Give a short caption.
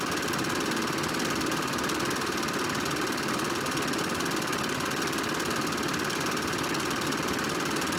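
Film projector running steadily: a continuous mechanical whir with a fine rapid clatter, unchanging throughout.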